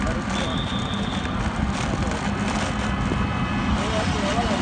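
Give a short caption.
Street traffic ambience: a steady low rumble of engines.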